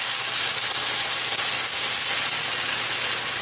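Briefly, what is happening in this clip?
Water poured into a hot braising pot of onions and tomato sauce, the liquid sizzling and hissing on the hot pan and fading gradually.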